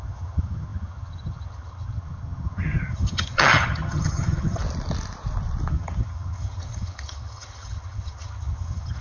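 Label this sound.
throwing hammer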